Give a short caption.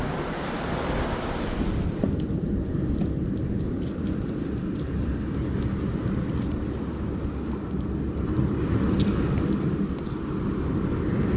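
Wood campfire burning, with scattered faint crackles and pops over a steady low rumbling noise.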